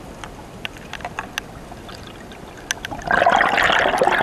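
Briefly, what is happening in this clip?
Underwater bubbling.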